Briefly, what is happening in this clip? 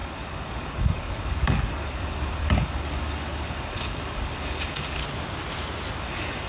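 An axe chopping into a standing dead tree trunk.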